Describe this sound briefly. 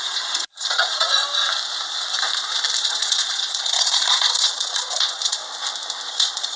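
Metal spatula scraping and clicking in a stainless steel frying pan as a thin pancake frying in oil is worked loose and lifted out, over a steady light sizzle.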